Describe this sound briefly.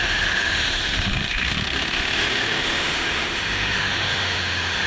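Massey Ferguson 165 tractor engine running steadily under load, pulling a Dalbo field roller.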